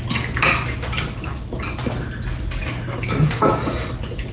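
Metal spoons scraping and clinking faintly against soup plates, with a sharper click under a second in and another about three seconds later.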